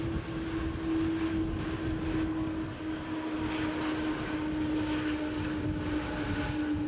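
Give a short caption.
Boeing 777 airliner's jet engines during the landing rollout.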